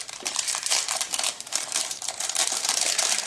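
Thin plastic bag crinkling and rustling steadily as hands work a clear-plastic model-kit sprue out of it.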